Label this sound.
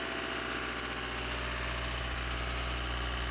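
diesel generator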